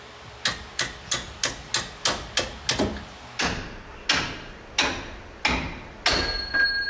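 Hammer blows on steel at a pickup's rear leaf spring and axle, knocking at the spring mounting to free it for removal. First a quick run of about eight strikes, roughly three a second, then slower, spaced blows, with a hard one near the end.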